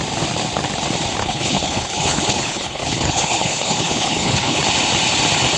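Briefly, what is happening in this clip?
Consumer ground firework fountains.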